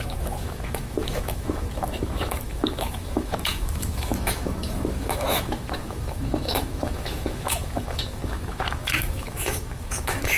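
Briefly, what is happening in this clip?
A person chewing and biting mouthfuls of mutton curry with dal puri close to the microphone: a steady stream of wet mouth clicks, smacks and crunches.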